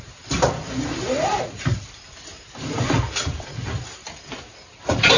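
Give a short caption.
Wooden sawmill slabs being handled on a wooden bench: irregular clunks, knocks and scraping of wood on wood.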